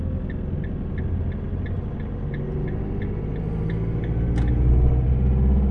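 Camper van engine and road rumble heard from inside the cab, with the turn-signal indicator ticking about three times a second until about three and a half seconds in. The engine then grows louder as the van picks up speed, with a single sharp click near the end.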